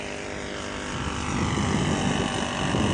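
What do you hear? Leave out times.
The MBM 32 cc four-stroke gasoline engine of a quarter-scale model airplane, turning a 20 x 8 inch propeller, runs at a steady pitch as the plane flies past low.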